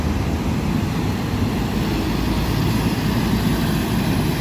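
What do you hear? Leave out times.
Road traffic with heavy trucks and motorcycles passing, a steady engine rumble throughout.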